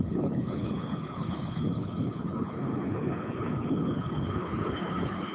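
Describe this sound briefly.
Ankeng Light Rail tram pulling slowly away from the platform at close range.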